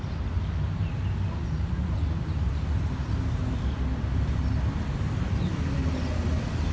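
Steady low rumble of background traffic, with a few faint high chirps over it.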